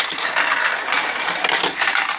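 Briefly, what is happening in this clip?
Coins clattering through a motorised 3D-printed plastic coin sorter: the turning drum lifts the coins and drops them onto the sorting rail, where they slide and fall into their tubes, in a steady rattle of clinks and clicks over the faint hum of the small electric motor.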